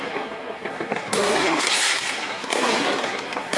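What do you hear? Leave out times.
Fireworks going off without pause.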